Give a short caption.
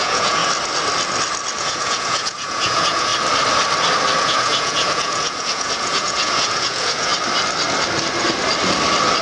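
Model trains running on a layout: a steady whir of motors and wheels on the track, with fast, even clicking of wheels over the rail joints through much of it.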